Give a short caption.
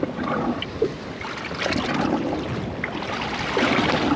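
Water lapping and slapping against the hull of a small rigid inflatable boat at sea, with wind.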